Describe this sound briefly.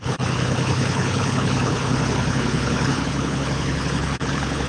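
A John Deere tractor's diesel engine running steadily while it drives through floodwater.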